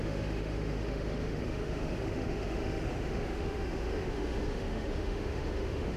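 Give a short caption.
Go-kart engine running at speed close to the microphone, with a dense low rumble throughout.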